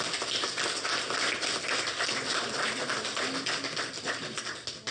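Audience applauding with many separate hand claps, thinning out and dying away about five seconds in.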